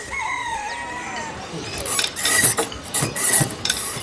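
A rooster crowing: one long call lasting nearly two seconds that dips in pitch at the end, followed by a run of short scratchy sounds.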